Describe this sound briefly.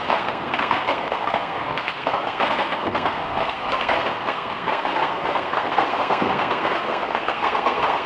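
Firecrackers going off on a road in a dense, continuous crackle of rapid small bangs.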